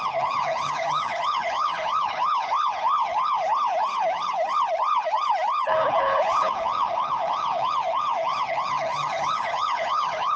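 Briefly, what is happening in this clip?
Portuguese ambulance siren sounding a rapid up-and-down yelp.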